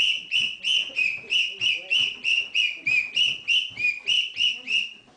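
A whistle blown in short, even blasts, about three a second, each note dipping slightly in pitch, keeping time with a jog. The blasts stop about five seconds in.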